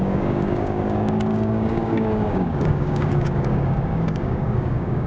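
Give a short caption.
Ford Mondeo's 2.5-litre turbocharged inline five-cylinder petrol engine under hard acceleration, heard from inside the cabin.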